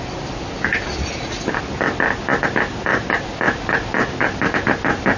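Small plastic clicks of a twist-up deodorant stick's dial being turned, a fast run of about five clicks a second starting about one and a half seconds in, after a single faint click about half a second in.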